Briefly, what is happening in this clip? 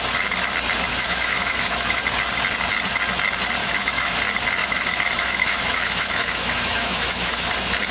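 Animal-feed pellet mill running steadily under load as it pushes out pellets, a constant mechanical drone with a rattle.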